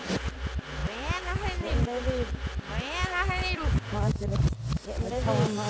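Human speech played backwards: voices running in reverse as garbled, speech-like babble with abrupt, clipped onsets.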